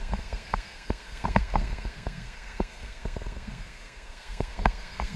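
Whitewater rapids rushing under a paddled raft, with irregular sharp splashes and knocks as paddle blades dig into the water, over a steady low rumble of wind on the microphone.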